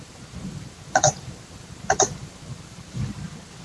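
Two pairs of quick computer-mouse clicks, about a second apart, over near silence.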